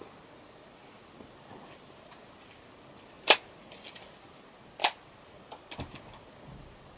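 Two sharp clicks about a second and a half apart, then a quick run of softer clicks, against a quiet room.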